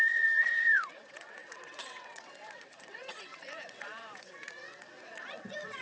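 A loud whistle from the crowd, held on one pitch for about a second and falling away at its end, followed by many spectators talking at once.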